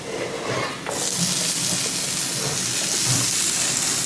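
Chopped vegetables hitting a hot non-stick pan of melted butter and onions start sizzling about a second in, a steady hiss that carries on. A sharp knock near the end.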